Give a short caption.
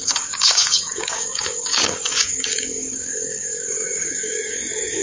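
Steady high-pitched drone of insects such as crickets or cicadas.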